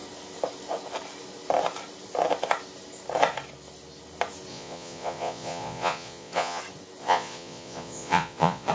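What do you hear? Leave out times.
Chef's knife cutting a small onion on a wooden cutting board: irregular sharp knocks of the blade hitting the board, with the loudest few coming quickly together later on.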